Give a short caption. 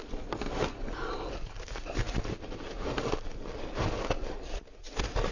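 Close-up crunching of packed shaved ice being bitten and chewed, a dense, continuous crackle of many sharp cracks.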